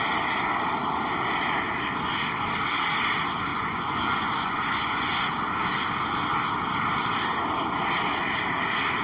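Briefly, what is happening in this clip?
Geothermal steam vent hissing steadily: a loud, unbroken rush of escaping steam from boiling hot-spring vents.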